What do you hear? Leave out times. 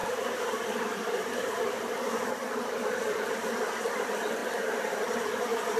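Honeybees buzzing at a hive entrance, many bees flying on and off the landing board, in a faint, steady hum.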